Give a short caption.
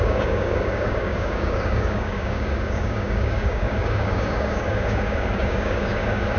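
Steady low outdoor rumble with faint high-pitched ticks scattered through it.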